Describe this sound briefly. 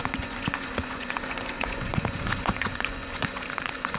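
Rain pattering: scattered drops ticking irregularly throughout, over a faint steady low hum.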